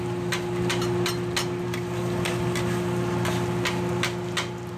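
Metal spatula clicking and scraping against a steel flat-top griddle as it works under the edge of a frying egg: sharp, irregular clicks about two to three a second. A steady machine hum runs underneath.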